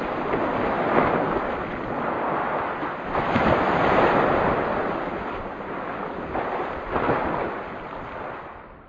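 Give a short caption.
Sea waves washing in over shore rocks: a steady rush of surf that swells several times as waves break and churn into foam.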